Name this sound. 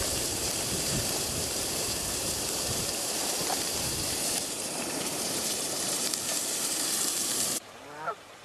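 frying meat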